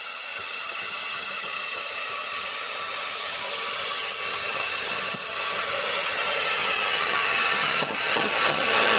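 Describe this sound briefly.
Two steam locomotives heading a passenger train, led by SECR tank engine No. 178, approaching and passing.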